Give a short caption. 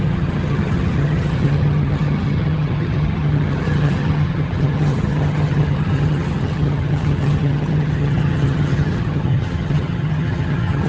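CrossCountry Voyager diesel multiple unit moving slowly past along the platform, its underfloor diesel engines running with a steady low hum.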